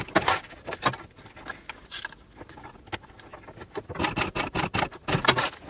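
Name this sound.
sewing machine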